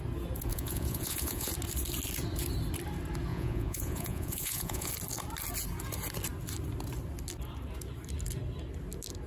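Paper-and-foil wrapper of a Parle Rola-Cola candy roll being torn open and peeled back by hand: sharp crinkling and tearing, busiest in the first half and lighter after, over a steady low hum.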